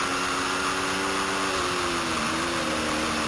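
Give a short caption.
Triumph Daytona 675's inline-three engine at full race pace, heard close up from the bike.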